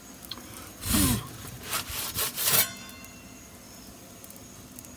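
Pizza peel scraping across the stone floor of a brick pizza oven in short rough strokes, once about a second in and several times between two and three seconds in, as the pizza is worked on the oven deck.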